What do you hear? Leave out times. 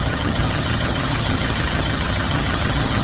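A steady engine running at idle, unchanging throughout.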